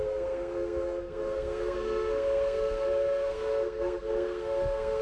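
Steam whistle of East Broad Top No. 16, a Baldwin 2-8-2 steam locomotive, blowing one long chord of three notes at a steady pitch that cuts off near the end, over the low running noise of the moving train.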